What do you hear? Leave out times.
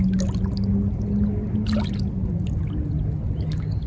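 Small sea waves lapping gently at the shore.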